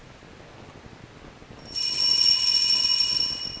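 A steady, high ringing tone made of several pitches starts about halfway through, holds level without fading, and cuts off near the end.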